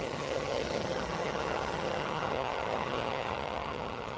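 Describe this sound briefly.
Seibu 6000 series train's Hitachi GTO-VVVF inverter whining in rising pitch as the train accelerates, heard from inside the car.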